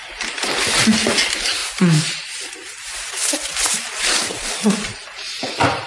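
A man's short, muffled, wordless moans, several times, between heavy breaths.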